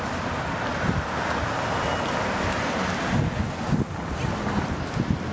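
Street traffic passing, with wind rumbling on the microphone. The traffic noise is strongest over the first three seconds, then eases.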